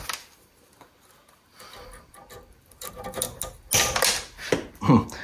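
Knipex CoBolt S compact bolt cutters snipping through old, gnarly barbed wire, with a few sharp metallic snaps and clicks about three and a half seconds in.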